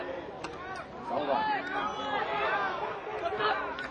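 Several people talking and calling out over one another, an overlapping babble of voices with no single clear speaker, and a couple of short clicks within the first second.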